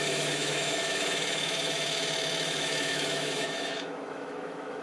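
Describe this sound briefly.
A wood lathe runs while a scraper takes a light skim cut across the face of the spinning wooden piece: a steady scraping over the lathe's motor hum.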